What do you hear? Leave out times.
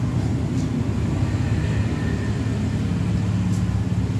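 A steady low rumble like a running motor vehicle engine, with a few faint clicks.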